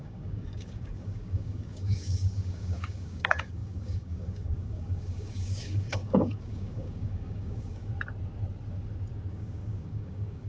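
Car driving along a city street, heard from inside the cabin: a steady low rumble of engine and road noise, with a few brief squeaks.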